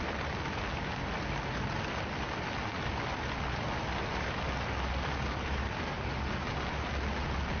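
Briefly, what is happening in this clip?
Rain falling steadily on a black vinyl umbrella, heard from underneath as an even hiss of drops on the canopy.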